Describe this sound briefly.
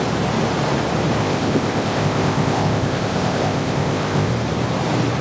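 Wind buffeting the microphone over the steady rush and slap of sea water around a small boat, with a low, steady hum underneath, likely the boat's engine.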